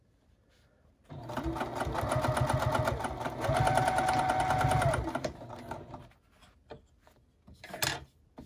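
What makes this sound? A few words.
sewing machine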